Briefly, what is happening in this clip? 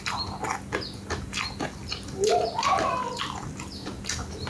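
Crunchy chewing and biting of crisp fried gereh eyek (salted fish) with rice and spinach, a long run of many sharp crunches.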